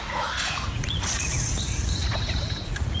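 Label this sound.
fish splash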